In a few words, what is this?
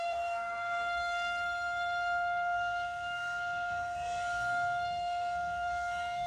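tornado siren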